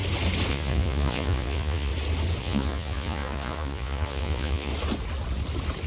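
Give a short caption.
Water splashing and lapping as small waves, with wind buffeting the microphone as a steady low rumble.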